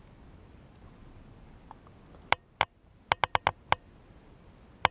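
A series of light, sharp clicks over faint room tone, some alone and some in quick runs of three or four, starting a little under halfway through.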